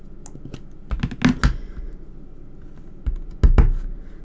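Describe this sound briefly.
Small sharp plastic clicks and taps as a Memento ink pad's lid comes off and a clear acrylic stamp block is inked on the pad and set down on the card.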